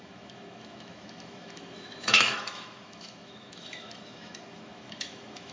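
A short metallic clink about two seconds in, followed by a few faint small clicks, from handling the fan controller and its wiring.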